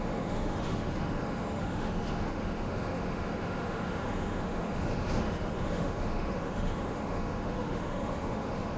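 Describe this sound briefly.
Mercedes-Benz O305 city bus's diesel engine running steadily, with a couple of brief clicks or rattles.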